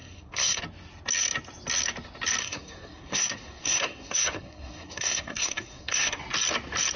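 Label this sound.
ratchet wrench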